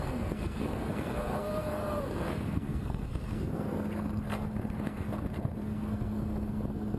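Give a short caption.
Bass boat's engine running steadily at speed, with a rush of wind and water noise.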